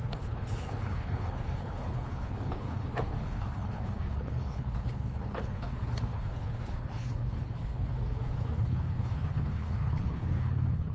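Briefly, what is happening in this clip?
Steady low wind rumble on the microphone of a bike-mounted action camera while riding, under street traffic noise from nearby cars, with a few light clicks or rattles.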